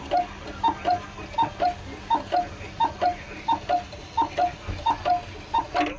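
Old cuckoo clock's bellows whistles sounding its two-note cuckoo call, a high note then a lower one, about nine times in quick succession, with the movement clicking. A sharp knock comes near the end as the calls stop.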